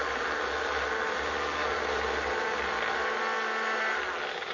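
Small push-down personal blender running steadily with the cup held pressed onto its motor base, grinding cabbage chutney ingredients; the motor stops near the end.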